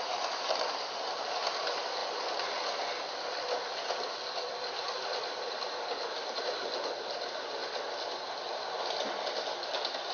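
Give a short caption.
Model electric train (a 060 EA locomotive hauling double-deck coaches) running along sectional track on a wooden floor, a steady rolling rattle of the wheels on the rails.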